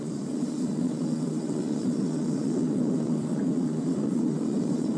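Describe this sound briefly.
Steady rushing noise of the Falcon 9 rocket venting propellant vapour on the launch pad during the final countdown, slowly growing louder.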